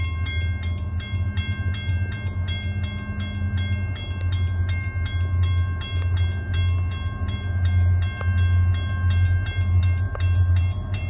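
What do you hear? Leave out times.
Grade-crossing warning bell ringing with rapid, even strokes over the low, steady rumble of a train.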